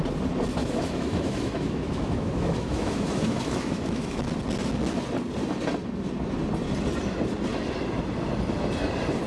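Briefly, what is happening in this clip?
Freight cars of a manifest train rolling directly overhead: a steady rumble of steel wheels on rail, with repeated clicks as the wheels pass over the joints.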